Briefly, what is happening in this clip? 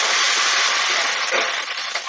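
Hot turkey stock poured into a pan of frying onion and garlic.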